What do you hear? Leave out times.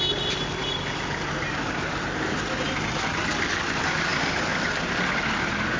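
Roadside traffic on a busy city street: a steady wash of passing cars and motorbikes.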